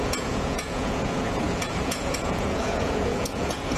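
A string of sharp, irregular metallic taps, about eight or nine in a few seconds, over a steady noisy background hum.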